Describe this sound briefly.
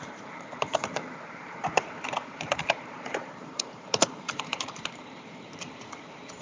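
Typing on a computer keyboard.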